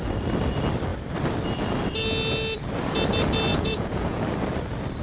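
Wind buffeting the microphone and road rumble from a moving electric scooter, with a vehicle horn sounding: one long honk about two seconds in, four quick short beeps a second later, and another short honk at the very end.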